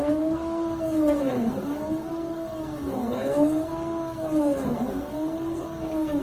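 Stepper motors of a leadscrew-driven MPCNC CNC machine whining as an axis moves back and forth. Each move is a pitched whine that rises, holds and falls again over about a second and a half, and it repeats four or five times.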